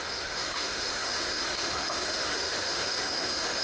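Steady high-pitched chirping, about three even pulses a second, as of a cricket, over faint room hiss, with a few soft clicks.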